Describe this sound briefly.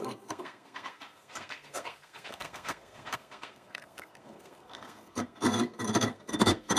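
Sandpaper rubbing back and forth on a 5160 steel knife blade in fast, even strokes.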